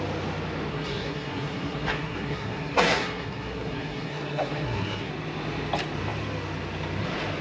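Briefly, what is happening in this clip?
A vehicle engine running steadily.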